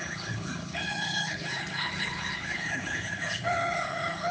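Several Ayam Kukuak Balenggek roosters, a West Sumatran breed kept for its long, many-syllabled crow, crowing over one another. Their long crows are made of held notes that step from one pitch to another.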